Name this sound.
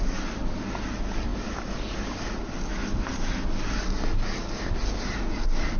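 whiteboard eraser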